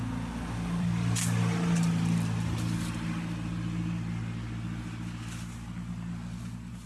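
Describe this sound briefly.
A motor vehicle's engine running with a steady low hum.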